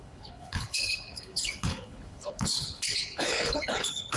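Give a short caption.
Outdoor pickup basketball game.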